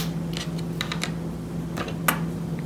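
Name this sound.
kit pieces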